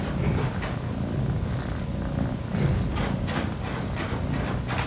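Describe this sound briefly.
Tabby kitten purring steadily and softly while being stroked.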